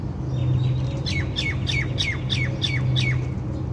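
A bird calling: a quick series of about seven sharp notes, each falling in pitch, roughly three a second, that starts about half a second in and stops near the end. A low steady hum runs underneath.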